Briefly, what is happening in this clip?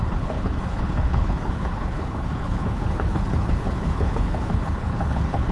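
A car driving over a bridge, heard through an open window: a steady low rumble of tyres and engine with rushing air.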